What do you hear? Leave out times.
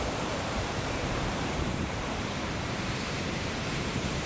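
Rough sea: waves breaking and surf washing over rocks at the shore, with wind on the microphone.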